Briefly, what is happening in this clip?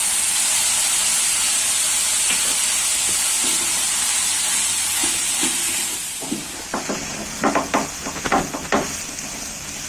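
Grated potato and fenugreek leaves sizzling steadily in a non-stick frying pan.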